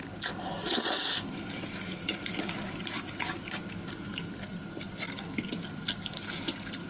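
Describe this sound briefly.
A person eating from a noodle hot pot.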